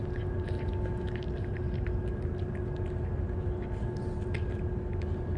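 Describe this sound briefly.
A cat chewing and lapping wet cat food from a metal bowl: a steady run of small, wet clicks. Underneath is a steady low rumble and a faint steady hum.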